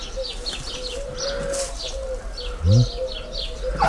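Small birds chirping outdoors: a rapid run of short, high, falling chirps, about three a second, over a faint steady hum.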